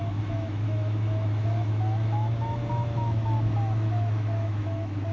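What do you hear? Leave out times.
Glider variometer beeping, its pitch rising and falling as the climb rate changes in lift.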